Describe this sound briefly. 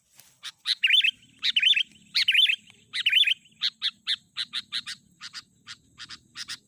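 Sooty-headed bulbul singing: bursts of quick chirped phrases repeated with short pauses.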